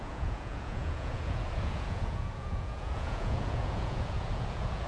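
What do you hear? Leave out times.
Small surf washing onto a sandy beach, with wind buffeting the microphone in a steady low rumble.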